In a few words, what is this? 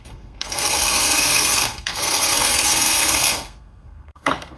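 electric motor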